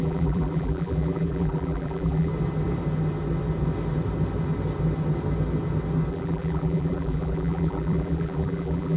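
Steady low machine hum that does not change, with no clicks or taps.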